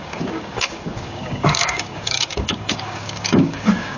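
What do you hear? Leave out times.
Irregular metallic clicks and knocks of hand tools working the cylinder-head nuts of a Ford flathead V8.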